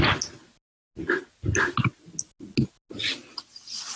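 A few faint clicks and soft rustles close to the microphone, with one sharper click a little before three seconds in.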